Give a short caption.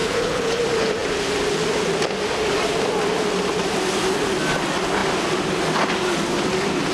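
Triple Mercury 350 hp outboards on a Conch center-console boat running at speed through choppy water.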